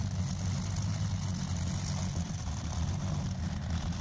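Twin Rolls-Royce Griffon V12 aero engines of a pulling tractor idling steadily and loud.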